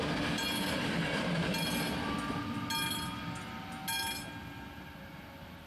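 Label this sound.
level crossing bell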